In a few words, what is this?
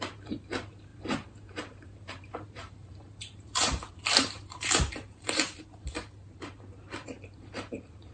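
chewing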